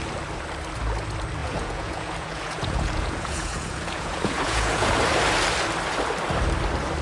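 Sea water washing and splashing as killer whales surge around an ice floe, with wind on the microphone. The rush of water grows louder about four seconds in and eases after a second or so.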